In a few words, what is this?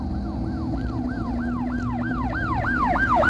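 siren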